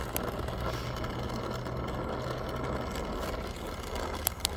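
Brazing torch flame burning with a steady low rush while heating a copper refrigerant line joint for brazing. A couple of light clicks near the end.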